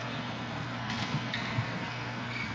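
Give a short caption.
Badminton rally.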